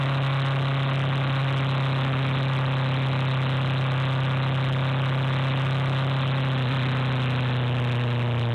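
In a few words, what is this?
engine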